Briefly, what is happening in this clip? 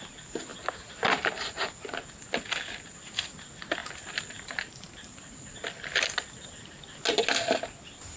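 Scattered sharp clicks and short plastic-and-metal clatters as a plastic tackle box and a metal spoon lure are handled on a folding table.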